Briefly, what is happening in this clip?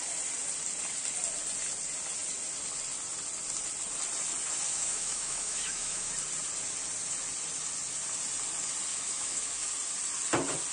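Potato sticks, bitter gourd, onion and shrimp frying in oil in a pan: a steady sizzling hiss.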